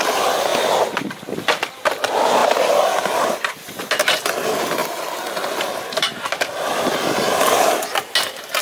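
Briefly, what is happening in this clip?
Skateboard wheels rolling over concrete ramp and bowl transitions, broken by sharp clacks and slaps of the board hitting and landing during tricks, in a string of short runs with brief gaps between them.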